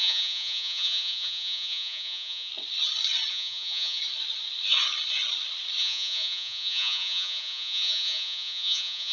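Tomato slices, garlic and cumin seeds sizzling in hot oil in a frying pan while a slotted spatula stirs them, scraping across the pan with a louder stroke about every two seconds.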